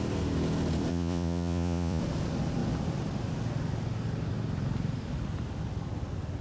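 Drone of a passing motor engine, swelling to its loudest a second or two in and then slowly fading away.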